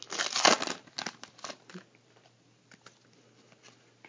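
Foil Pokémon booster pack wrapper crinkling loudly as it is torn open in about the first second, followed by a few softer crinkles over the next second.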